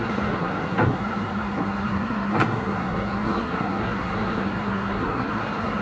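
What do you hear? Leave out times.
Mini lathe motor running steadily with a constant hum.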